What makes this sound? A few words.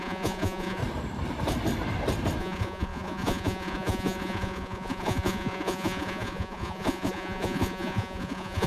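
passenger train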